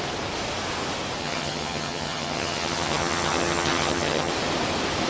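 A steady, even hiss of background noise, swelling slightly around the middle, with no distinct events.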